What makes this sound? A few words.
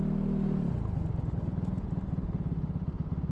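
kart engine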